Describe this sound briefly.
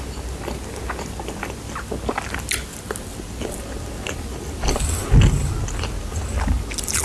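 Close-miked eating sounds: biting and chewing pieces of lavash roll, with small wet mouth clicks and smacks throughout.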